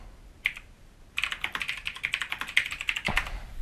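Typing on a computer keyboard: a single keystroke, then a quick burst of rapid keystrokes lasting about two seconds.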